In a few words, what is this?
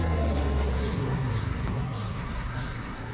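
bird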